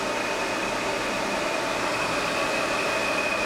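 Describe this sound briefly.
Myford MG12-HA hydraulic cylindrical grinder running under power, its grinding-wheel motor and hydraulic system giving a steady hum with a high, even whine.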